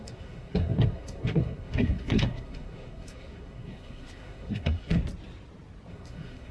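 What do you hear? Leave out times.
Plastic inner frame of a motorhome roof hatch knocking and clicking as it is pushed up into place against the ceiling.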